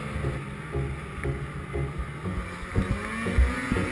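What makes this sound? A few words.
snowmobile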